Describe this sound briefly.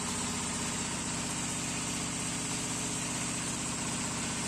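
A small river boat's engine running steadily, heard from on board, with a constant low drone.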